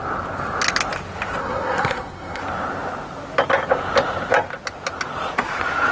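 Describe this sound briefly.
Irregular metal clinks, knocks and scrapes of a socket and torque wrench being fitted and worked on a van's front upper strut bolt, checking that the bolt is still tight.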